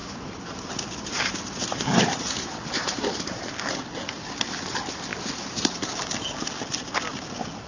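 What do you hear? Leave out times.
Irregular patter of footfalls and scuffles.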